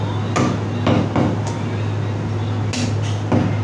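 Meat cleaver chopping into a mutton leg on a thick wooden butcher's block: about eight sharp chops in irregular bursts. A steady low hum runs underneath.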